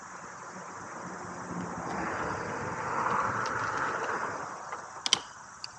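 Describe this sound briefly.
Steady high chirring of insects.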